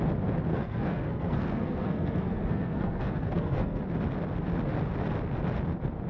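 Loud, steady wind rumble on the microphone of a skier's camera moving downhill, with skis hissing and scraping over groomed snow.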